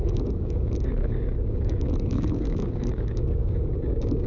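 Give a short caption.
Wind buffeting hard on a bike-mounted camera's microphone during a fast road-bike descent, a loud, steady, deep rumble with the bicycle's tyre noise underneath.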